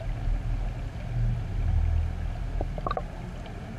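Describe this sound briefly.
Underwater ambience picked up through a GoPro housing: a low, uneven rumble with faint scattered clicks, and one sharp click late on.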